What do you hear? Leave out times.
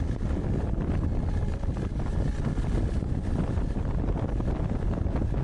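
Motorcycle under way, its engine running steadily beneath heavy wind rumble on the microphone.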